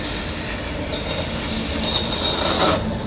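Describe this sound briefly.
BMX bike rolling over concrete and paving with a steady rumble of tyres and rattling, broken by a few sharp knocks of the wheels on the ground.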